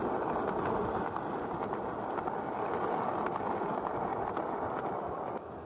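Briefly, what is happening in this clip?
Skateboard wheels rolling over rough concrete, a continuous rumbling roll.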